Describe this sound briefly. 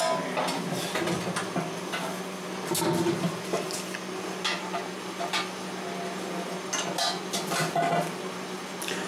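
Irregular metallic clinks, taps and rattles of a metal fuel tank and strap hooks being handled by hand as a hooked strap is fastened around the tank. A steady low hum runs underneath.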